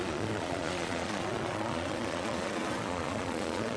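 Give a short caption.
A field of USRA Modified dirt-track race cars racing, their V8 engines running hard together in a loud, unbroken drone as the pack laps the oval.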